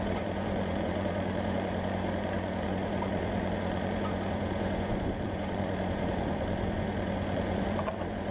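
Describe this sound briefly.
John Deere tractor's diesel engine idling steadily while a snowplow is pinned to its hitch.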